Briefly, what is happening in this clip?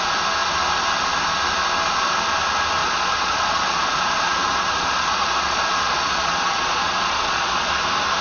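Handheld hot-air gun blowing steadily, its fan and heater running at an even level without change, as it heats a laptop motherboard's BGA graphics chip to reflow the solder.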